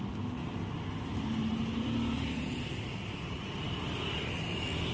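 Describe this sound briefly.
Steady road traffic of cars and motorcycles passing along a busy road, engines running.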